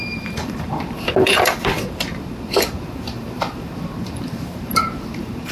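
Scattered light clicks and taps of hands handling wires, a metal alligator-clip helping hand and a 3D-printed plastic blaster housing while a wire is fitted onto a switch terminal for soldering, with a cluster of clicks about one and a half seconds in.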